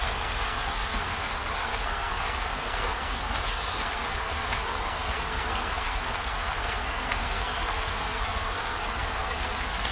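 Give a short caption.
Steady rain falling, an even hiss.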